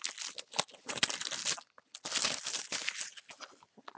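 Plastic wrapping on a trading-card box crinkling and tearing as it is handled and opened by hand, in three spells of rustling.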